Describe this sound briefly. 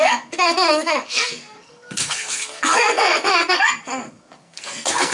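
A toddler laughing loudly in about four bouts, his voice high and wavering, with bathwater splashing around him.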